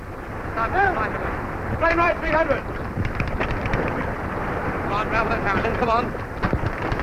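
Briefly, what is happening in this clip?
Indistinct men's voices calling and talking in short bursts, over the steady hiss of an old film soundtrack.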